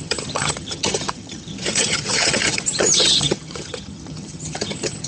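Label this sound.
footsteps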